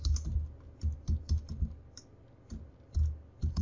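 Computer keyboard being typed on: faint, irregular key clicks in short runs.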